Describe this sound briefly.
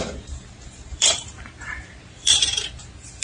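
Scattered clicks and knocks as a single-serve pod coffee brewer is handled.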